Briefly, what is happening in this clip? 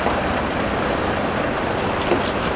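Heavy crane truck's diesel engine running steadily.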